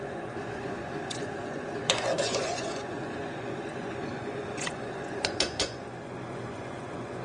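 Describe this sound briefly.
Metal spoon clinking and scraping against a cooking pot while stirring kidney beans in their liquid.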